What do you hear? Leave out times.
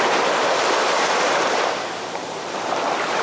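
Heavy storm surf breaking on a rocky shore.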